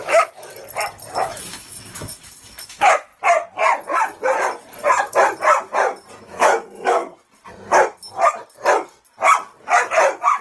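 Rottweilers barking in play, rapid high-toned play barks at about two to three a second. After a brief lull about two seconds in, the barking picks up again and runs on steadily.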